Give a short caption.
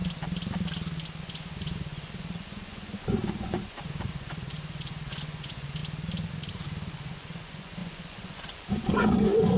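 Mating leopards growling and snarling.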